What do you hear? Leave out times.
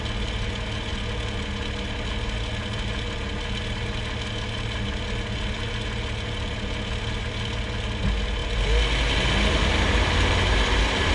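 Engine of a solid-front-axle 4x4 idling steadily, heard from a camera under the front axle.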